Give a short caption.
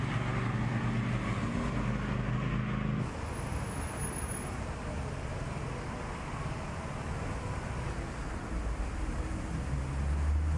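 Steady motor-vehicle traffic noise, with low engine hums that swell and fade as vehicles pass.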